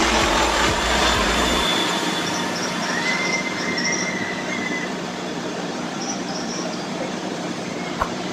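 Traffic noise of a motorcade of SUVs and police pickups driving past, a steady rushing hiss with a low rumble that drops away about two seconds in. A thin high steady tone sounds for about two seconds midway.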